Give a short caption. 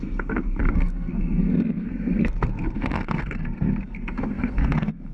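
J/105 sailboat under way: water rushing and splashing along the hull while wind buffets the microphone with a steady low rumble, broken by many short knocks and slaps.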